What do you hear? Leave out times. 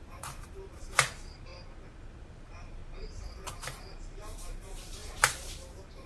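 Kitchen knife cutting down through a red onion and knocking on the chopping board: three sharp knocks spaced unevenly, with a few fainter taps between.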